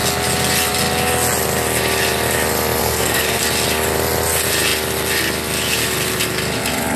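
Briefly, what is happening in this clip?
Backpack petrol brush cutter running continuously while cutting grass and weeds, its engine pitch dipping and rising as the load changes.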